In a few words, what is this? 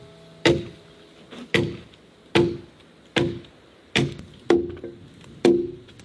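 axe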